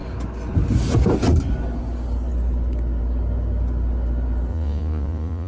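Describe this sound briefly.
Wooden bench-seat lid in a camping trailer's dinette being lifted open and later lowered shut.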